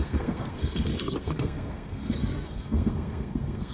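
A horse's hooves thudding on a soft sand arena surface, an uneven run of low muffled thumps with a few light clicks.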